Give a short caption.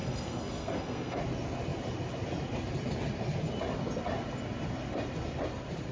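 A train running on rails, its wheels clicking steadily over rail joints.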